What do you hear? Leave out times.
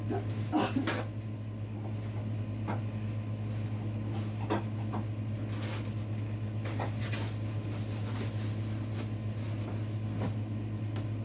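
Off-camera kitchen clatter: a few sharp knocks.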